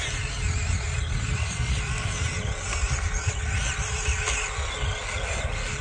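Wind rumbling on the microphone over the quiet running of a small RC crawler truck, its 66-turn Injora motor and drivetrain working over dry, rocky dirt.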